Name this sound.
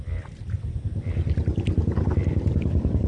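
engine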